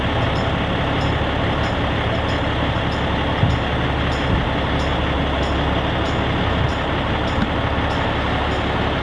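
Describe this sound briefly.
Diesel engine of a semi truck idling steadily.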